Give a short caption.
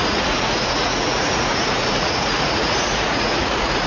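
Steady rush of a small rainforest stream flowing.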